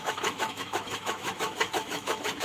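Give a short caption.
Electric-motor-driven chaff cutter (fodder chopper) running.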